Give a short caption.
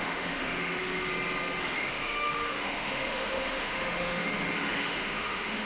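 iRobot Roomba S9+ robot vacuum running, a steady whir of its suction and brush motors with several steady tones.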